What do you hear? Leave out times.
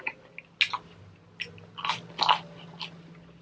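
Close-up mouth sounds of a person chewing a bite of a ranch-dipped garlic knot: scattered soft wet smacks and clicks.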